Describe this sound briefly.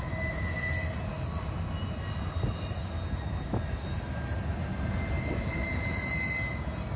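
Norfolk Southern freight train rolling past close by: a steady low rumble of freight cars on the rails.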